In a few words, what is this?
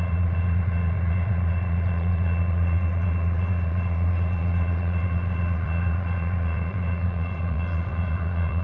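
crossing bell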